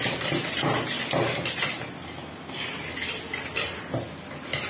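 Wire whisk clinking against the sides of a glass mixing bowl while beating butter, sugar and egg into cookie dough: a handful of irregular taps and clicks.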